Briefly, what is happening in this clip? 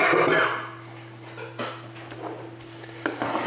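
Hands handling a sealed, shrink-wrapped cardboard card box on a tabletop.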